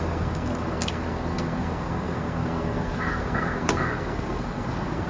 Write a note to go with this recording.
Outside on balcony, apartment complex, handheld size zoom recorder on portable tripod, clean sock over stereo microphones